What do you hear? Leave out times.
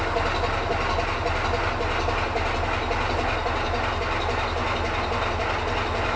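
Narrowboat's diesel engine running at a steady low throb while the boat moves through a low concrete culvert.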